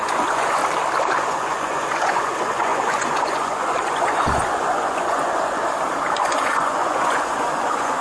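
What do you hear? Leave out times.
Shallow muddy water sloshing and splashing steadily around a gillnet being hauled through it by hand, with small scattered splashes.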